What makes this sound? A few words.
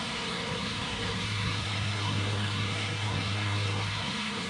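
hammer drill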